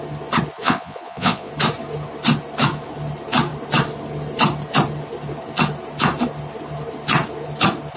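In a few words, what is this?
knife chopping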